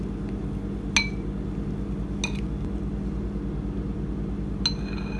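Metal spoon clinking against a ceramic soup bowl three times, each clink ringing briefly, the first, about a second in, the loudest. A steady low hum runs underneath.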